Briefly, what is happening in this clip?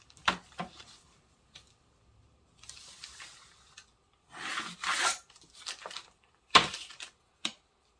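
Irregular rustles, scrapes and short knocks of rulers and paper being handled on a table: an L-square set aside, a long curved pattern ruler laid down and shifted on pattern paper, and pencil lines drawn.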